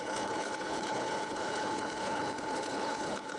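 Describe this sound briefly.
MIG/MAG welding arc from a 500-amp semiautomatic welder burning continuously while it lays a fillet seam in the flat (boat) position: a steady, loud crackle. A thin steady tone runs underneath it.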